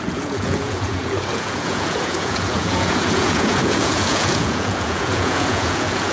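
Sea waves washing ashore, a steady wash with one wave swelling and fading about three and a half seconds in.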